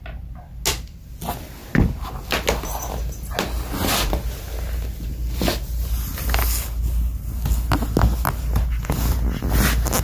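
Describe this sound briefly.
Scattered light taps and rustling from a polydactyl cat moving about on a hardwood floor.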